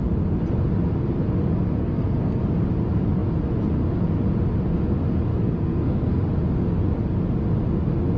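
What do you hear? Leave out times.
Steady cabin noise inside an Airbus A380 in flight: an even, low rush of engines and airflow that does not change.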